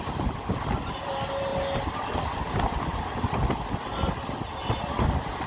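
Passenger train running at speed, heard from on board: a steady rumble of wheels on rail, with irregular clicks and knocks from the carriage and track.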